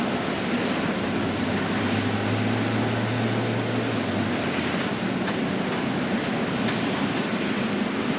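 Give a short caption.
Jet airliner engines running at taxi power: a steady rushing noise with no pauses.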